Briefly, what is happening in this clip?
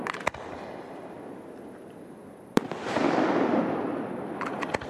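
Aerial fireworks bursting.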